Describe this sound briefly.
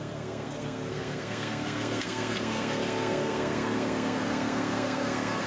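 Heavy-haul truck with a multi-axle low-loader trailer rolling slowly past.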